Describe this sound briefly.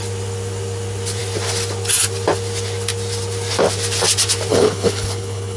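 A bent sheet-metal cover and a metal bar being handled by hand on a wooden table, giving scattered clicks and taps.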